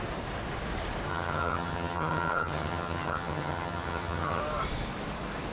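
Canada geese honking, about four calls, the loudest and longest about two seconds in, over a steady background rush.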